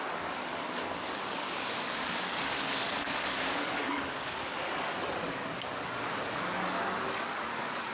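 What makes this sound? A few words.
traffic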